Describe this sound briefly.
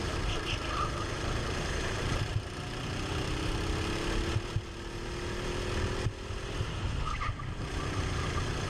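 Racing kart engine running hard, heard close-up from on board the kart, its pitch rising and falling with the revs and dipping briefly several times.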